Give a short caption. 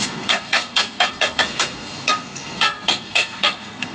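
Steel brick trowels working mortar on a brick wall: repeated metallic scrapes and clinks of the blade on mortar and brick.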